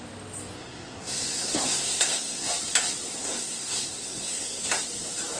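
Food sizzling in a steel pan on a gas stove, starting about half a second in, while a metal ladle stirs and clinks sharply against the pan a few times.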